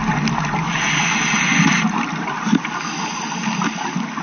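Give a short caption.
Scuba diver breathing through a regulator. Each breath is a short hiss on the inhale.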